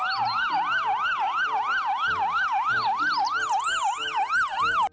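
Police car siren in a fast yelp, its pitch sweeping up and down about three times a second, cutting off suddenly about five seconds in.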